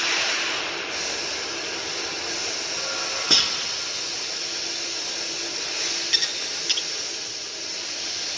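Pneumatic meat roll stuffing machine running: a steady hiss of compressed air over a low machine hum, with one sharp click about three and a half seconds in and a few lighter clicks between six and seven seconds.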